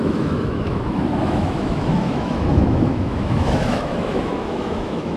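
Sea surf breaking and washing against the rocks at the foot of a cliff, with wind buffeting the microphone. There is a brighter rush about four seconds in.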